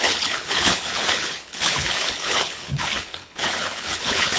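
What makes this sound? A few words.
clothing rustle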